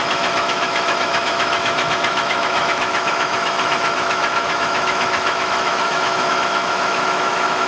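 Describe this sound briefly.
Vertical milling machine running steadily.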